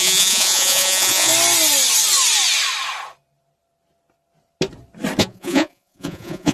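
Ryobi ERT-1150V variable-speed router running on test after its armature repair, its motor whine rising and then falling in pitch before cutting off suddenly about three seconds in. A few short knocks follow near the end.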